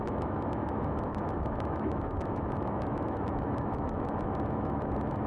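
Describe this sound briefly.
Claas Jaguar 970 forage harvester's diesel engine running steadily.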